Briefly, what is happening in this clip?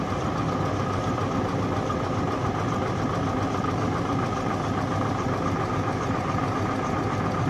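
Automatic tissue-paper log saw machine running steadily and loudly, a constant whine over a mechanical hum.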